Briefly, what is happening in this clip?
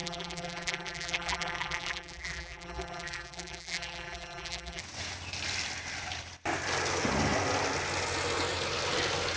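Water spraying from a hose onto a tractor, splashing off its body and tyres.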